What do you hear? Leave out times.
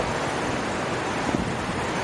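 Steady rush of wind on the microphone mixed with the wash of choppy sea waves.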